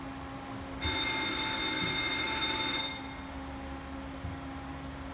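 Cable car station departure bell ringing steadily for about two seconds, starting about a second in, over a steady low hum.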